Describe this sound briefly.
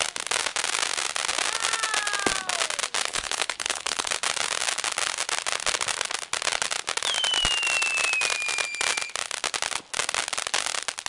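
Ground fountain firework crackling.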